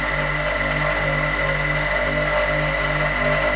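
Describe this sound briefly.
Bench grinder running steadily while the steel feet of fishing-rod guides are ground against its wheel to taper them.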